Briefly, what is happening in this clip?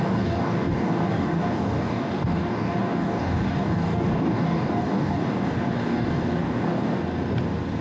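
Mobile crane's diesel engine running steadily under load while it hoists a large water tank.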